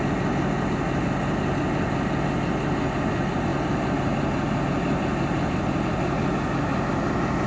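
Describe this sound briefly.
Diesel engine of Thai State Railway Alsthom ALS-class diesel-electric locomotive no. 4118 idling steadily, a constant low drone heard up close.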